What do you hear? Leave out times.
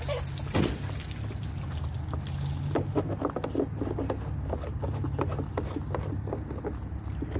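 Water pouring and splashing into a 15-gallon food-grade plastic jug, running steadily.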